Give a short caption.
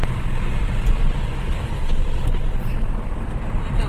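Steady low rumble of road and engine noise inside the cabin of a moving Mercedes-Benz car.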